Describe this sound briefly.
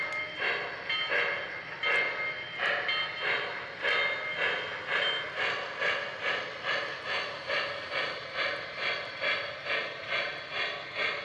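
Lionel Legacy model Nickel Plate Road 2-8-2 Mikado steam locomotive chuffing through its onboard sound system over the rolling noise of the train on the track.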